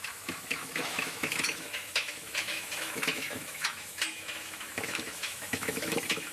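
Bottle-capping machine running: the capping head spins caps onto bottles fed from the cap chute, with a steady hiss and irregular clicks and clatters.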